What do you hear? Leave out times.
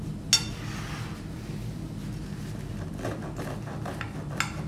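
A knife sawing through a fried calzone and knocking against the plate beneath.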